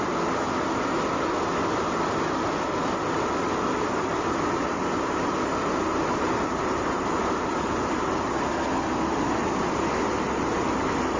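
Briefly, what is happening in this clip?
Maize thresher running steadily while shelling corn, a loud unbroken machine noise with a steady high whine on top.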